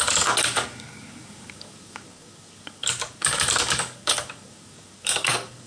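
Typing on a computer keyboard: three bursts of rapid key clicks, at the start, about three seconds in, and near the end, with short pauses between.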